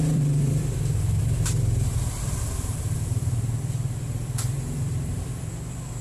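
A motor vehicle passing on the street, a low rumble that is loudest about half a second in and slowly fades away.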